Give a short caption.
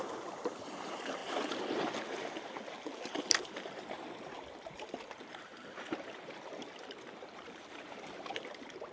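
Small waves washing and lapping against shoreline rocks, rising and falling in gentle surges.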